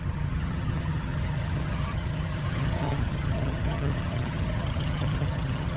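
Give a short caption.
Steady road traffic on a city boulevard: cars driving past in a continuous low rumble.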